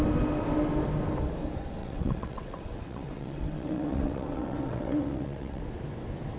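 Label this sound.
pendulum ride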